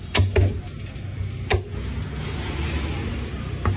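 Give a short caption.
A heavy steel cleaver chopping through roast poultry onto a thick round wooden chopping block.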